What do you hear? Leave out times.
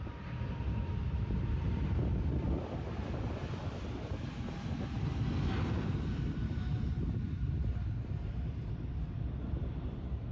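Boeing 777-300ER's GE90 jet engines running close by.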